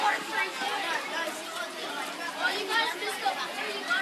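Background chatter of several people talking at once at a distance, with no single clear voice.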